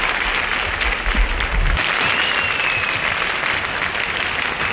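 Large audience applauding: a steady, even patter of many hands clapping.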